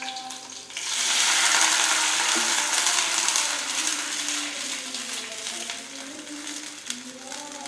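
Water poured into a wok of shallots and garlic frying in hot oil: a sudden loud burst of sizzling about half a second in that slowly dies down as the water takes up the heat.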